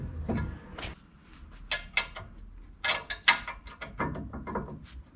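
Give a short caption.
Scattered metallic clicks and clinks in several short clusters, as a socket is fitted on and off a truck's front brake caliper bracket bolt by hand. The 13/16 socket is almost, but not quite, the size of the 21 mm bolt head.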